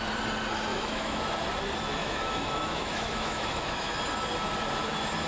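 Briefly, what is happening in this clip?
Steady background roar at an even level, with a low hum and a thin high whine running through it.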